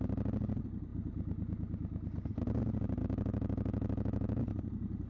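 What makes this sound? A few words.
motorcycle engine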